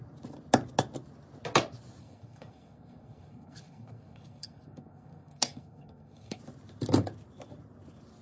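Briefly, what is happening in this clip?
Screwdriver and gloved hands working the screw of a metal cord clamp on a circular saw's plastic handle housing: irregular small clicks and scrapes, with a few sharper knocks. A steady low hum runs underneath.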